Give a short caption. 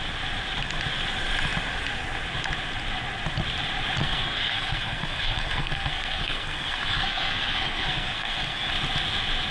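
Bicycle riding on a road, picked up by a bike-mounted action camera.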